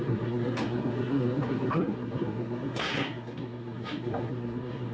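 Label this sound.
nail gun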